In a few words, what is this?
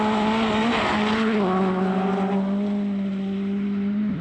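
rally car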